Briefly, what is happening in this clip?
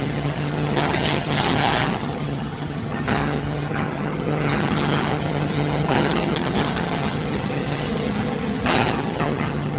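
Sumitomo SH210 hydraulic excavator's diesel engine running steadily under load while digging, with repeated short knocks and scrapes as the bucket works the soil.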